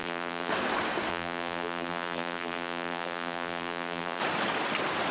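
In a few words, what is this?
river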